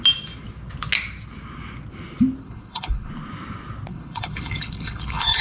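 A few sharp clicks and light knocks from handling a glass whiskey bottle and a steel tumbler, then near the end a short squeaky ringing as the cork stopper is pulled from the bottle's glass neck.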